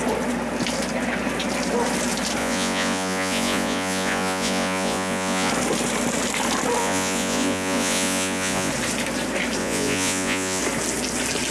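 Steady splashing and rushing of water, with scattered small ticks.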